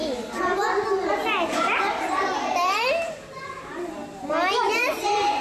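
A young boy talking, with a pause of about a second midway.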